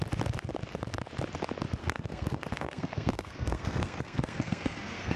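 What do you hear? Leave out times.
Rain pattering close to the microphone: a dense, unbroken crackle of drop impacts.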